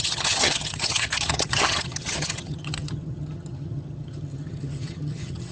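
A 2015-16 Upper Deck Champs hockey card pack's wrapper crinkling and crackling loudly for about three seconds as the pack is opened. After that come softer rustling and faint clicks as the cards are handled.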